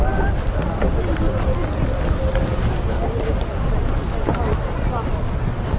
Soundwalk on Hastings lovely 'new' minimalist pier, inside the arcades and out onto the Pier itself. Recorded with a Marantz PMD661 with Lom Usi Pro mics. Mounted inside a backpack with mics poking through top with a 'dead kitten' style wind cover for stealth purposes.
Bank Holiday Weekend, 2019